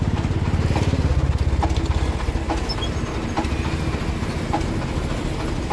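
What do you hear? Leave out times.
A motor or engine running steadily with a low rumble.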